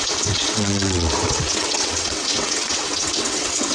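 Cassava-leaf curry in coconut-milk gravy bubbling in a metal pot as it comes to the boil, stirred with a metal ladle: a steady hiss of bubbling with many small clicks and scrapes.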